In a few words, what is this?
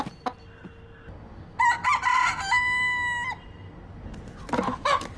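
rooster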